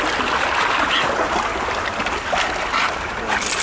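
Choppy water lapping and splashing against shoreline rocks as an Alaskan Malamute paddles and wades toward them, with a few brief splashes.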